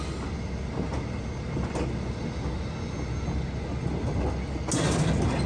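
Rear door of a livestock trailer being worked open: a couple of light metal clicks, then a loud metallic clang and scrape about four and a half seconds in. Under it runs a steady low rumble from the truck.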